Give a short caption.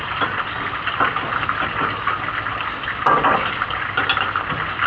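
Wood fire burning in a rocket stove: a steady rushing noise full of small crackles.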